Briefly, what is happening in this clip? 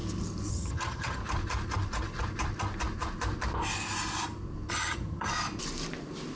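Chef's knife chopping onion and garlic on a bamboo cutting board: single cuts in small groups.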